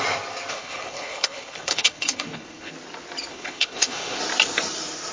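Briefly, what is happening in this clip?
Small clicks and taps of a steel cleaver blank, handle scales and brass pins being picked up and set down on a wooden tabletop, with a couple of soft swells of rustling between them.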